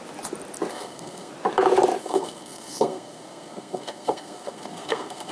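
Small clicks and light knocks of a glue bottle and a wooden cleat being handled while a bead of wood glue is laid along the cleat, busiest about two seconds in.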